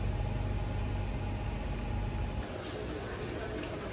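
Passenger elevator car running upward with a steady low rumble, which cuts off abruptly about two and a half seconds in as the lift stops at its floor.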